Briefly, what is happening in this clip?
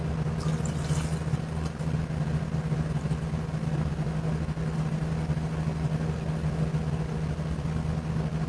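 Liquid pouring from a two-litre plastic soda bottle, over a steady low hum.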